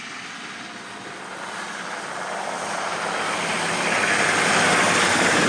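Nissan Patrol 4x4 driving past on a muddy, slushy track, its engine and tyres growing steadily louder as it nears and passes close by, then cutting off suddenly at the end.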